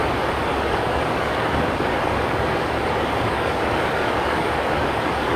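Diesel engines of semi-trucks running steadily, an even rumble that does not change.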